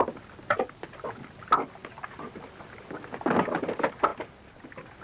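Irregular knocks and clatters, a couple a second, over a low steady background hiss.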